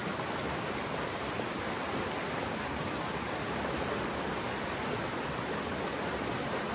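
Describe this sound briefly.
Mountain stream in flood after heavy rain, water flowing fast in a steady, unbroken roar.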